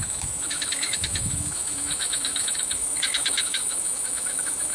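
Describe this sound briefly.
Insects chirring: a steady high-pitched drone.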